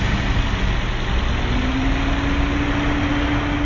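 Toyota VVT-i petrol engine idling under an open hood, a steady running noise with a faint whine that rises slightly in pitch from about halfway in.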